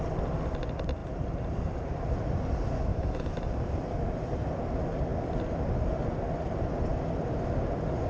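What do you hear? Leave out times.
Wind rushing over the microphone of a camera on a moving bicycle, mixed with tyre rumble on the asphalt bike path: a steady, loud noise with no break.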